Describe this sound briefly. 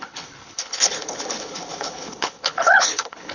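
Ratchet wrench on a 15 mm socket clicking in quick runs as a bolt holding the exhaust flexi pipe is undone.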